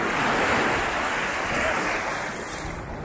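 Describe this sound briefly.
Small ocean waves breaking and washing through shallow surf, rising in three rushing surges.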